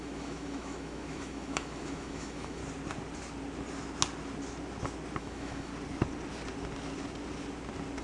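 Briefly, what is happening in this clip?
A sheet of paper handled and shifted in the hands, giving about five short, sharp crackles spread through the stretch, over a steady low hum.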